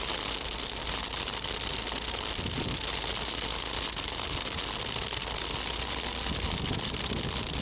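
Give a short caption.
Motorcycle engine running at low speed under a constant rushing noise.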